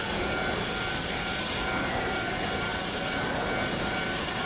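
Shinano Railway SR1 series electric trains standing at the platform with their on-board equipment running: a steady whirring hum with a few faint steady tones.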